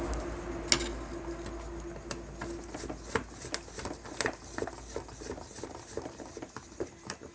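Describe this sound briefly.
Small clicks and rattles of hands working a transistor into a TV power-supply circuit board and shifting its wires.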